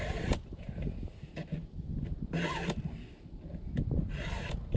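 Hand file rasping across the cutters of a Stihl MS 261 C-M chainsaw chain: a few separate file strokes, roughly two seconds apart, over a steady low rumble.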